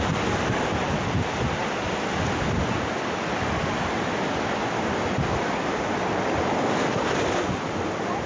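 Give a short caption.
Small waves washing onto a sandy beach, with wind rumbling on the microphone.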